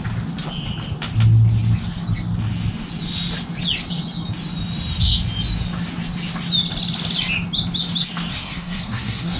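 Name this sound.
bird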